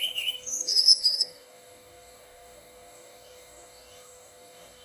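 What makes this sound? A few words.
songbird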